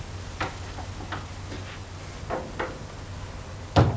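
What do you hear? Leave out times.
Wooden door being opened and pushed shut: scattered soft clicks and knocks from the latch and door.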